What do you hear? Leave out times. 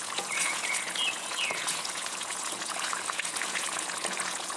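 Thick okra-and-beef stew simmering in a pan: a steady bubbling with many small pops and crackles as the sauce boils.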